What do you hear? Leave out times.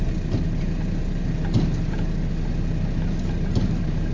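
A heavy diesel engine running steadily.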